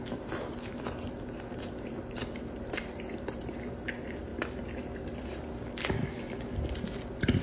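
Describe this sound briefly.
Close-up chewing of a mouthful of double bacon cheeseburger.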